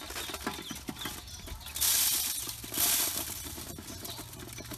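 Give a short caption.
A bowlful of Pekin ducklings peeping continuously, many short high peeps overlapping.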